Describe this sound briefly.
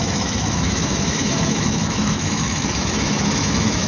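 Diesel shunting locomotive's engine running with a steady low throb as it moves a brake van and flat wagon along the track.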